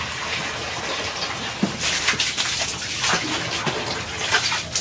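Water from a garden hose pouring into a plastic bucket, a steady splashing hiss that grows louder about two seconds in, with small splashes on top.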